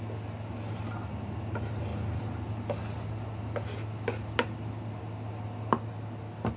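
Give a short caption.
A wooden cutting board and kitchen knife knocking and scraping as chopped green peppers are cleared off the board.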